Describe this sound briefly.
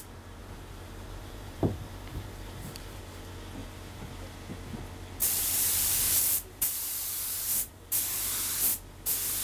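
Compressed-air spray gun spraying finish, its air hissing in bursts that start and stop sharply as the trigger is pulled and released.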